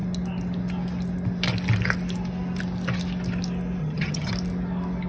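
Wet squelching and small clicks of raw chicken strips coated in mustard marinade being handled, a cluster of them about one and a half seconds in, over a steady low hum.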